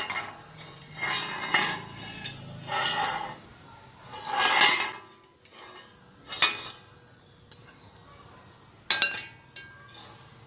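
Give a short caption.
A homemade T-Rex three-wheeler's 175cc engine running loud and steady.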